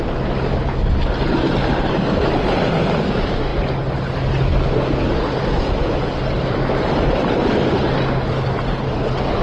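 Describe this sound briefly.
Sea washing against shoreline rocks.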